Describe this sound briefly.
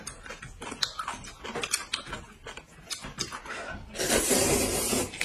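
Mukbang eating sounds: chopsticks and tableware clicking against a bowl and plate, with many small crisp clicks.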